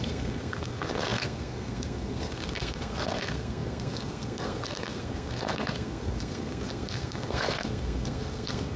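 Clear plastic pocket pages of a card binder rustling and crinkling as they are turned one after another, a short crinkle every second or so.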